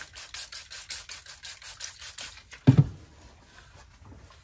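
A quick run of light clicks or rattles on a workbench, about seven a second for some two seconds, as supplies are handled. Then a single thump about two and a half seconds in.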